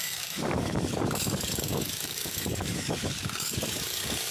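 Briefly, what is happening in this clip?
Corded electric breaker hammering its chisel into the ground at a fence-post hole, running steadily with a couple of short pauses. Low rumbles of wind buffeting the microphone come and go under it.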